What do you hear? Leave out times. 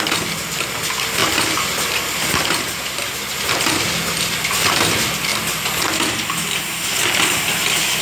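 Automatic play-dough tub sorting and capping machine running: a continuous mechanical rush dense with small clicks and clatter as the tubs and caps are fed and capped, over a faint steady hum.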